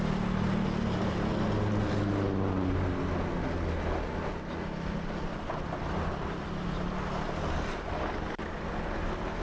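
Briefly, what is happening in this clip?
Motorcycle engine running under way, its pitch rising and falling as the revs change, over a steady rush of wind and road noise on the helmet microphone.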